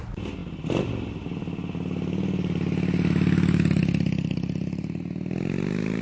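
2010 Harley-Davidson Road King's 96-cubic-inch air-cooled V-twin running at idle, with a short knock about a second in. It swells louder in the middle and rises in pitch near the end as it is revved.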